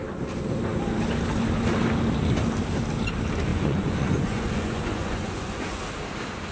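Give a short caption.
Western Maryland 1309's Pennsylvania Railroad three-chime steam whistle blown in four blasts: long, long, short, long, with a few quilled dips in pitch.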